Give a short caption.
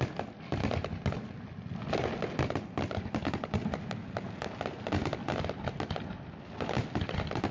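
Fireworks display: aerial shells exploding one after another in a dense, unbroken run of bangs that overlap.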